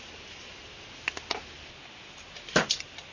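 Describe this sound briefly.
Machete chopping a wooden pole.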